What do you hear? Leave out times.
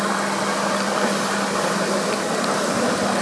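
A small boat motor running steadily at one unchanging pitch.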